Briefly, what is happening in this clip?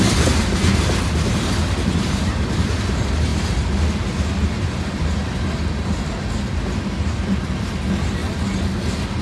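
Loaded stone hopper cars of a freight train rolling past: a steady low rumble of steel wheels on rail, with the wheels clicking over rail joints now and then.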